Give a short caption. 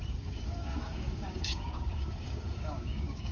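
Open-air ambience.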